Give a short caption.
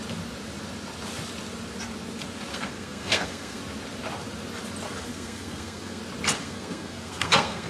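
CAT 320D excavator's six-cylinder diesel engine running steadily under digging load.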